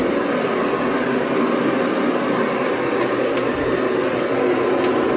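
A machine running steadily with an even drone, and a few faint ticks over it.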